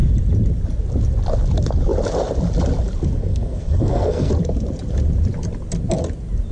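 Wind rumbling on the microphone, with bursts of splashing and handling noise about one and a half, two and a half and four and a half seconds in as a hooked bass is landed at the side of a fishing kayak.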